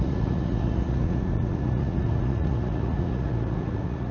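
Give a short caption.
MAN Lion's City GL (NG 363) articulated diesel city bus under way, heard from inside the passenger cabin: a steady engine and drive noise with a thin high whine running through it.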